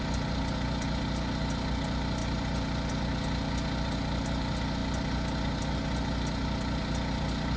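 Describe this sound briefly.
Semi-truck diesel engine idling steadily, a constant low hum heard from inside the cab.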